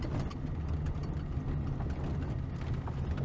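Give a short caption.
Chevrolet Trailblazer driving over a rough dirt trail: a steady low engine rumble with a clatter of small rattles and knocks from the bumpy ground.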